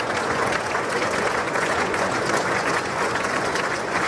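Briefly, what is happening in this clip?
A large crowd applauding steadily: dense, continuous clapping from many hands.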